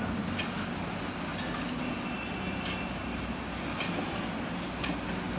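Liebherr crawler excavator's diesel engine running steadily while digging, with scattered short knocks from the bucket working broken asphalt.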